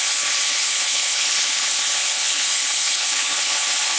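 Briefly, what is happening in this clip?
Rotary tool with a pointed carbide grinding bit running steadily as it grinds a V-groove across a crack in a plastic headlight tab, preparing it for welding.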